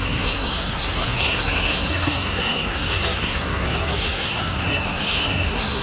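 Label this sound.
birds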